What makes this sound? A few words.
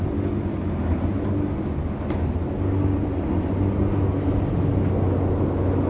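jet ski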